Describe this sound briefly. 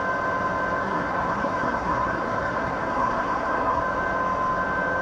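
Bridgeport knee mill running under power downfeed, its drill bit cutting down through the 1/4-inch wall of 4x4 square tubing. It makes a steady mechanical whine that holds several pitches and does not change.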